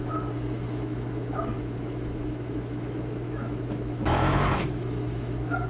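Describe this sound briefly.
Industrial sewing machine with its motor humming steadily, broken by about six short bursts of stitching as the pedal is pressed and released.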